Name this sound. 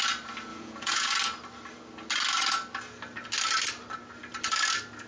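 ratchet wrench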